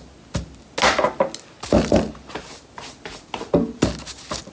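A half-carved wooden spoon being turned over and brushed off by hand on a tabletop: a scatter of soft knocks and rustles, irregular, several a second at times.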